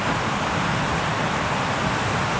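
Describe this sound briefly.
A fast mountain river rushing, with some wind on the microphone.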